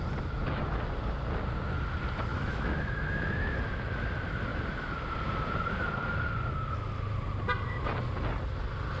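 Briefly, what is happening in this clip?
Motorcycle riding at road speed: steady engine and wind rumble, with a thin whine that drifts slowly up and down in pitch as the speed changes.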